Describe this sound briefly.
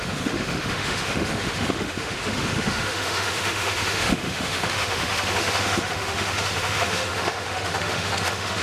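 Miniature steam traction engines driving past at close range, their spoked iron wheels crunching over loose gravel.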